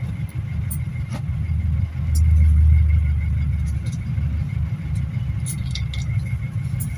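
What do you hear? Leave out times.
Steady low engine rumble of a GAZelle Next minibus idling in stop-and-go traffic, heard from inside the passenger cabin.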